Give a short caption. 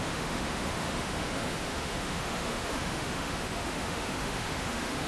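Steady rush of a waterfall, falling water making an even, unbroken noise with no change in level.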